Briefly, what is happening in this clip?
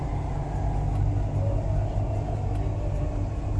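Chennai Metro train running through a tunnel, heard from inside the carriage: a steady low rumble with a whine held above it.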